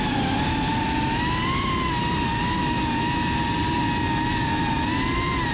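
FPV quadcopter's brushless motors whining at a steady high pitch that rises and dips slightly as the throttle changes, over a low rushing noise.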